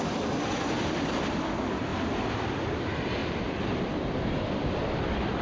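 Twin-engine jet airliner flying low overhead, its jet engines making a loud, steady roar.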